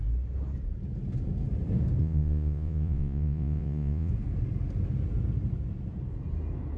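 Car driving, its engine and tyre noise heard from inside the cabin as a steady low rumble that swells just after the start.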